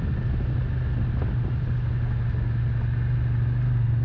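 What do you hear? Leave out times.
ATV engine running steadily under way.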